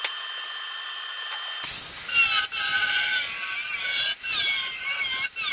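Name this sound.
angle grinder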